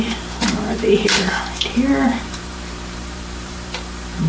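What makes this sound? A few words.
humming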